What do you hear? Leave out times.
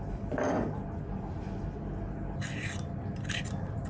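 A sharp knock as a bowl is set down on the table, the loudest sound.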